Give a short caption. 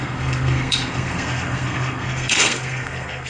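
Small steel diesel injection-pump parts clinking against a stainless-steel bowl and against each other as they are set down and handled: a series of sharp, irregularly spaced metallic clinks over a low steady hum.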